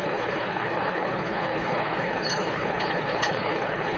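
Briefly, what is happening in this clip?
A steady mechanical hum, with several sharp metal clinks as steel clamps and an exhaust manifold are set down and shifted on the iron table of a horizontal boring mill.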